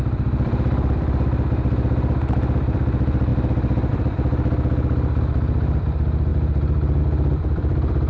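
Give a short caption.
Suzuki LT-R450 quad's single-cylinder four-stroke engine running at a steady idle through a full Yoshimura RS-5 exhaust, loud and close, with no revving.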